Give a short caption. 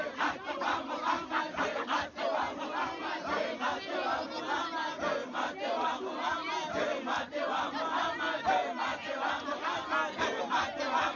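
Crowd of men and boys chanting together in a dahira, a Muslim devotional chant, many voices overlapping without a break, with frequent sharp beats running through it.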